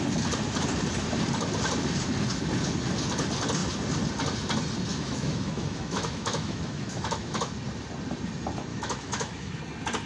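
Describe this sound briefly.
Indian Railways LHB passenger coaches rolling past at speed: a steady rumble of wheels on rail, broken by repeated clicks as the wheelsets cross rail joints.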